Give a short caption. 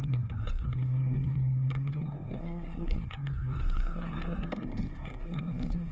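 Car engine heard from inside the cabin, revving up and dropping back again and again as the car is driven hard around a course of cones, over a constant low road rumble.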